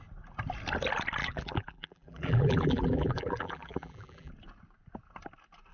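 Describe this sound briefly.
Scuba regulator underwater.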